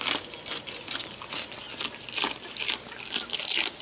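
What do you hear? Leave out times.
Goat chewing raw fish close up, with wet smacking and crunching.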